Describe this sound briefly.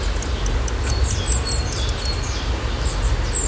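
Small birds chirping: many short, high chirps over a steady low rumble.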